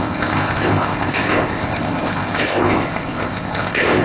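Steel spoon stirring chicken in yogurt gravy in a metal pot over high heat, scraping the pot three times, about once every second and a half, over a low frying sizzle. The korma is being fried down on high flame.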